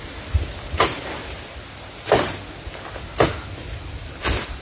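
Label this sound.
blade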